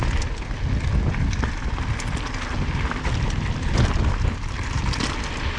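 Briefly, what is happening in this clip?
Evil Wreckoning full-suspension mountain bike descending a loose rocky gravel trail at speed: tyres crunching over stones and the bike rattling over constant small impacts, under heavy wind buffeting on the microphone. It eases off briefly a few times.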